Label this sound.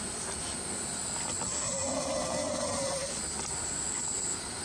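insects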